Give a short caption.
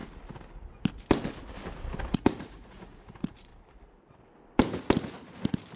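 Pyrotrade 'Venus' firework battery firing shot after shot.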